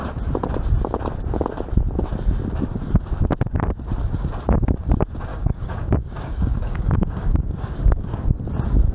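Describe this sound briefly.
Grey horse galloping cross-country, heard from the saddle: a fast, steady run of hoofbeats on turf and dirt, with a low rumble underneath.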